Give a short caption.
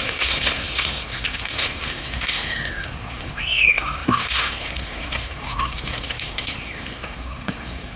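Woodland pond ambience: insects trilling in a steady pulsing rhythm with short bird chirps.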